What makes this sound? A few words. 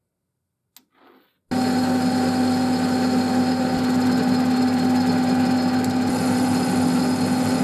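hacksaw, lathe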